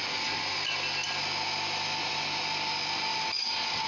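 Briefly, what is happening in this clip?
Flying cut-off saw running: its circular blade spins with a steady whine as the carriage travels on its rails.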